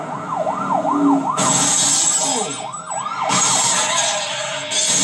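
Police car siren blaring in rapid rising-and-falling sweeps, broken by three loud bursts of rushing noise, heard as film sound through a TV speaker.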